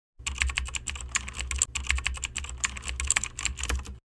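Fast typing on a computer keyboard: a dense run of key clicks with a low hum underneath, starting just after the start and cutting off shortly before the end.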